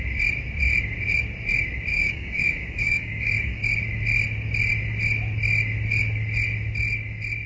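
A cricket chirping in an even pulse, nearly three high chirps a second, over a faint low hum; it stops shortly before the end.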